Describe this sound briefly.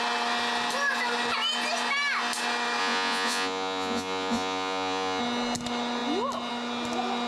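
Electric hot-air popcorn popper running, its fan motor giving a steady whine over a rush of blown air.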